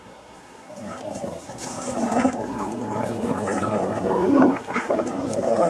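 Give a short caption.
Snarling and growling from a coyote scuffling with an otter over a fish.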